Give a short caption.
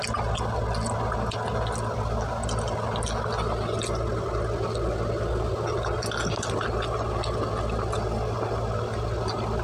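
Chewing of pizza picked up close by a lapel microphone: soft wet mouth clicks and smacks scattered throughout, over a steady low hum.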